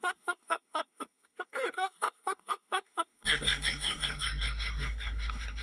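A cat meowing in a quick run of short calls, several a second, each bending up and down in pitch. The calls stop abruptly about three seconds in, giving way to a steady low hum and hiss.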